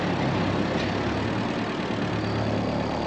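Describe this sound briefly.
1948 Ford 8N tractor's four-cylinder flathead engine running steadily, driving a PTO finish mower.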